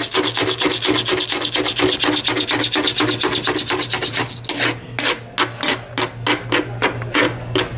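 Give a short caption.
Utensils scraping and chopping against the bottom of a wooden salad bowl, cutting and mashing anchovies with lemon juice into a paste. It comes as two long runs of fast, even strokes.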